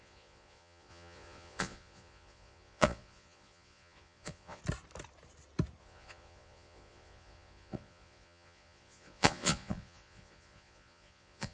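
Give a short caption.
Axe blows splitting firewood rounds.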